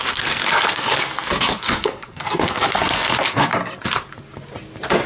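Plastic cellophane wrapping on a trading-card pack crinkling as it is handled and torn open: a dense crackle for about four seconds, then quieter rustling with one sharp click near the end.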